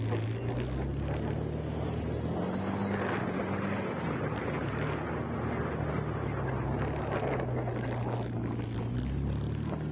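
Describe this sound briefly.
Motorcycle engine running while riding, with wind and road noise on the microphone.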